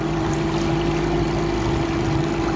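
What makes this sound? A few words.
outboard motor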